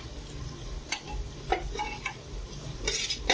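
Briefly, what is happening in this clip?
A steel ladle scraping and clinking against a steel plate and an aluminium pressure cooker as fried chicken pieces are pushed into the masala, in scattered sharp knocks.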